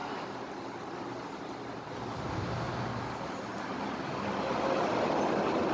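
Steady road traffic noise that swells louder around four and a half to five and a half seconds in, as a vehicle passes.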